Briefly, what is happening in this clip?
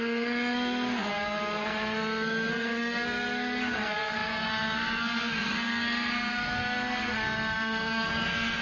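Derbi 50cc two-stroke race engine with a Bidalot cylinder, heard from onboard at full throttle.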